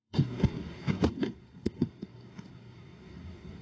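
Handling noise from setting up a webcam recording: a quick, irregular run of sharp clicks and knocks, the loudest just past a second in, dying away to faint room hiss.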